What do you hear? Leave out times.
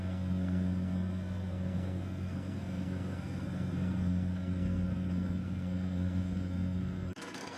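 Kubota DC70 combine harvester's diesel engine running steadily with a low hum while the machine harvests rice.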